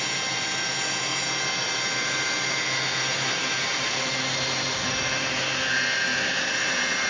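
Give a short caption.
Electric chainsaw mill on automatic feed ripping lengthwise along an oak log: a steady whine of motor and chain cutting through the wood.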